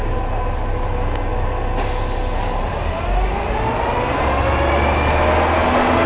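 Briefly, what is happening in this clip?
Interior of a SICCAR 177 city bus under way. The engine and drivetrain rise steadily in pitch as the bus accelerates.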